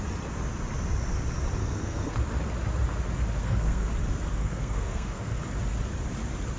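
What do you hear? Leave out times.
A shallow river running over a stony bed, a steady rushing hiss.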